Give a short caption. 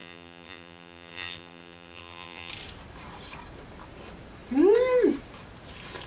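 Eating sounds.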